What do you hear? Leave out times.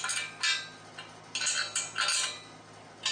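Steel wrench clinking against the nuts and steel base plate while tightening the concrete anchor bolts of a bench grinder stand: a series of short, irregular metallic clinks over a steady low hum.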